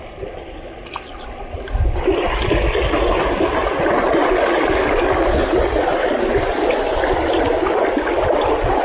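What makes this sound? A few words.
river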